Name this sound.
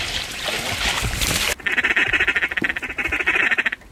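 duck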